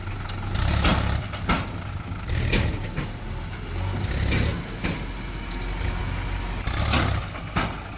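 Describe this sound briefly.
Mahindra 575 DI tractor's diesel engine running steadily with its hydraulic trolley tipped up.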